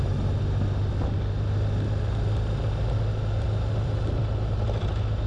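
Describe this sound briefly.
BMW R1200GS boxer twin engine running evenly at a steady cruise, mixed with a steady low rumble of wind and road noise. There are no gear changes or revs; the sound stays level throughout.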